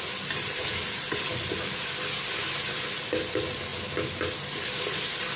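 Onion-tomato masala sizzling in oil in an aluminium pressure cooker as a wooden spatula stirs and scrapes it, the bhuna stage of frying the spices. A few sharp knocks of the spatula against the pot come a little past the middle.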